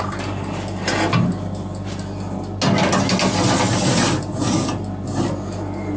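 Aluminium baking pan being slid onto the wire rack of a countertop electric oven: metal scraping and rattling against the rack for about two seconds midway, with a couple of knocks before it and a bump near the end.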